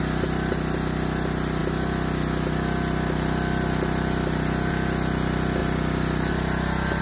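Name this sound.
mower engine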